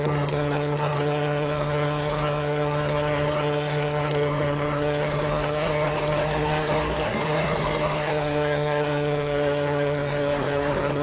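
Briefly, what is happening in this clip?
Electric motor and propeller of a HobbyKing SkyEye FPV plane, heard loud from its onboard camera, droning at a steady cruise pitch with wind rush over the microphone. The pitch drops slightly late on.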